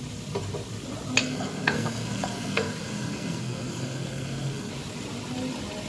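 Chicken, broccoli and green beans sizzling in a nonstick pot, with a few sharp knocks and scrapes of a spatula against the pot in the first half.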